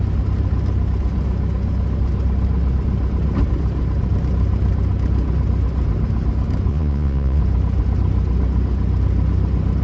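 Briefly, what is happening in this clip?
Single-engine light airplane's piston engine running at low taxi power, its two-blade propeller turning, heard from inside the cockpit.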